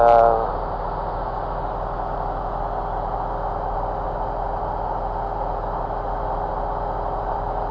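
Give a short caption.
Steady drone of a light aircraft's piston engine and propeller in cruise, heard in the cockpit through the headset recording.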